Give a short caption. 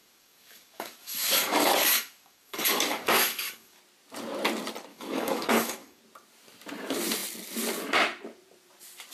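Kitchen drawers and cupboards opened and rummaged through.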